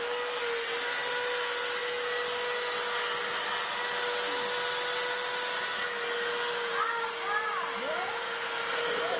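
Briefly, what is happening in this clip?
Cordless handheld vacuum cleaner running steadily on sofa cushions, a constant motor whine over a hiss of airflow.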